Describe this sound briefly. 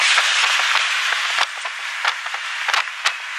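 Union Pacific doublestack container train rolling past at close range.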